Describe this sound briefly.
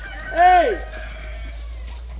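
Chickens calling.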